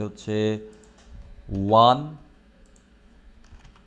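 Computer keyboard typing, faint scattered keystrokes in the second half. A man's voice briefly, twice in the first half, the second time louder and rising in pitch.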